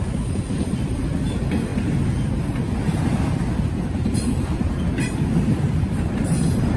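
Norfolk Southern freight train's cars rolling past, a steady loud rumble with a few sharp metallic clicks from the wheels.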